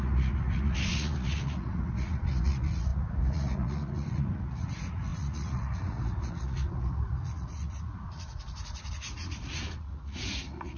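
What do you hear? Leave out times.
Paintbrush strokes rubbing and scratching across watercolour paper, faint and irregular.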